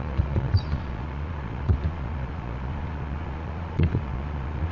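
A computer keyboard clicked a handful of times at irregular intervals while a URL is edited, over a steady low hum.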